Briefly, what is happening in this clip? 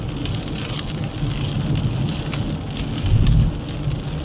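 Dacia Duster 1.3 TCe 4x4 driving on a road: steady tyre and road noise over a low rumble.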